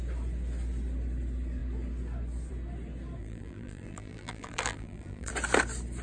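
Hot Wheels blister cards and the cardboard shipping case being handled: plastic crinkles and clicks as the cards are shifted, with a few sharp clicks in the last couple of seconds, over a steady low rumble.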